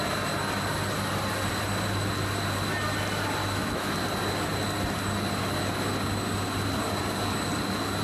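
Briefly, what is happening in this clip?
Pellet snack extrusion line machinery for bugle chips running steadily.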